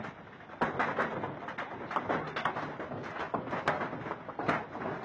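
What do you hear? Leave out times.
Golf-ball-sized hail pelting down: a dense, irregular clatter of hard hailstone impacts over a steady rush of the storm.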